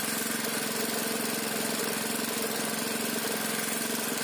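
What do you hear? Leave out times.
Honda GX160 single-cylinder four-stroke engine idling steadily, running on the fuel left in the carburettor with the fuel tap closed.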